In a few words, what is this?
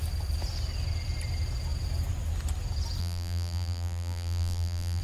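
insect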